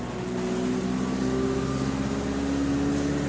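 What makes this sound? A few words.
bus engine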